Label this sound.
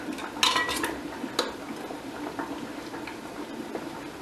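canning lids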